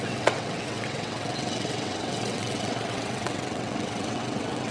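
A pitched baseball smacking into a catcher's mitt with a single sharp pop about half a second in, over a steady low engine hum.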